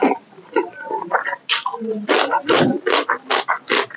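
A person chewing a mouthful of rice and smoked pork with the mouth open close to the microphone: short wet smacks, sparse at first, then a quick run of about four a second.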